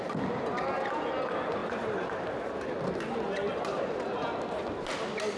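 Badminton rackets striking a shuttlecock in a fast doubles rally: a quick run of sharp hits, some in close pairs, the loudest about five seconds in, over an arena crowd's murmur.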